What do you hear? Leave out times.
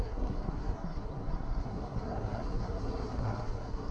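Royal Enfield motorcycle riding at highway speed: steady engine running under a loud, fluctuating rush of wind on the rider-worn microphone.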